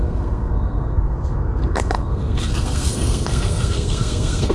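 Cast with a spinning reel and heavy carp/catfish rod: two sharp clicks about two seconds in, then line hissing off the spool for about two seconds, and a click near the end. A steady low rumble runs underneath.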